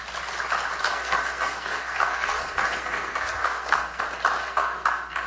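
Audience applauding: many hands clapping, building quickly and fading away near the end.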